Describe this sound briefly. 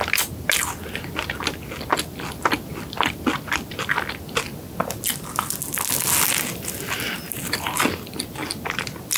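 Close-miked biting and chewing of a crisp croffle (croissant waffle) topped with chocolate crunch pieces: a dense run of sharp crunches and crackles.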